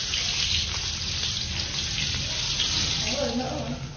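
A whole frog frying in oil in a wok, sizzling and crackling steadily.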